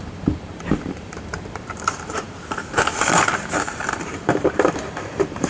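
Plastic blister pack and cardboard backing card of a carded toy car being handled and turned over in the hands: irregular crinkles and light taps, loudest about three seconds in.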